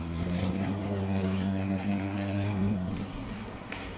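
A motor vehicle's engine humming at a steady low pitch, fading out about three seconds in.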